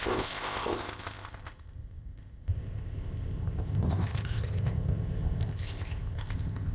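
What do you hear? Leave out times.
A car's tyre rolling slowly over objects and crushing them one after another, over the low hum of the car's engine.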